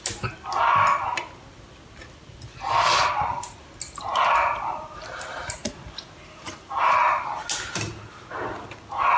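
Wet lettuce leaves being handled at a sink, giving sharp clicks and crisp crackles. A soft swishing comes about every two seconds.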